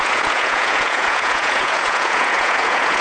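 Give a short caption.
A large audience applauding, many hands clapping at a steady level.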